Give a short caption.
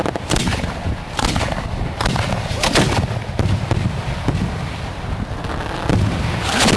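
Fireworks mortar shells fired from close-range 5-inch mortar racks and bursting: a string of sharp booms at irregular intervals over a steady hiss and low rumble.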